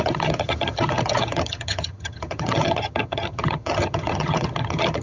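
Small, irregular metal clicks and ticks as pliers grip and turn the axle nut on an RC plane's ski mount, with one sharper click about a second in.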